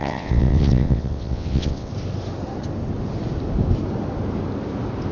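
Ocean surf washing in over the sand, foaming around the feet, with wind buffeting the microphone. The rumble is loudest about half a second in, then settles to a steady wash.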